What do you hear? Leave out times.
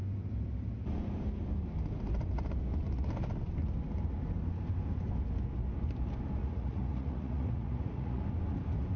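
Road and engine noise inside a moving passenger van's cabin, a loud steady low rumble.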